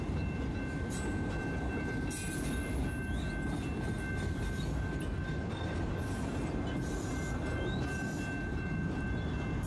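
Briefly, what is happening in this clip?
Freight train of autorack cars rolling past at a grade crossing: a steady rumble of steel wheels on rail with scattered clicks and clanks, and a steady high-pitched tone over it.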